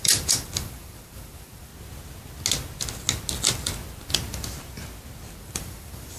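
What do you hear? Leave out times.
LEGO bricks clicking as a plastic model and its pieces are handled.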